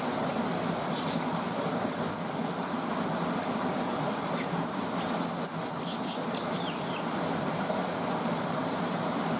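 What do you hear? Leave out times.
A stream rushing steadily, with a white-throated dipper singing over it.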